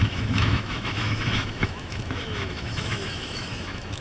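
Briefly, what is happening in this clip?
Spinning reel being wound in.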